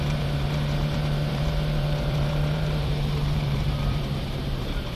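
BMW 02 race car's four-cylinder engine running under load, heard from inside the cabin. The note holds steady, then its pitch drops a little about three and a half seconds in.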